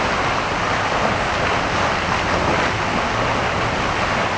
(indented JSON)
{
  "title": "Bassin square Fleuriot de l'Angle",
  "date": "2011-03-26 14:11:00",
  "description": "Square Fleuriot de lAngle à Nantes ( 44 - France )\nBassin jet vertical",
  "latitude": "47.21",
  "longitude": "-1.56",
  "altitude": "15",
  "timezone": "Europe/Paris"
}